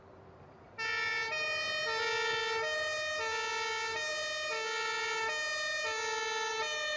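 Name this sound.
fire engine siren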